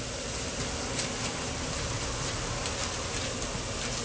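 Roasting potatoes sizzling in hot bacon fat in a glass baking dish, a steady hiss, as they are turned with metal tongs. A sharp tick just after the start and a few faint ticks come from the tongs on the potatoes and dish.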